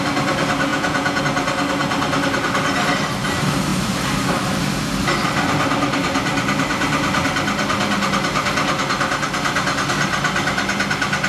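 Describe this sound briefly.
Caterpillar 330D L hydraulic excavator's six-cylinder diesel running steadily under working load as it digs.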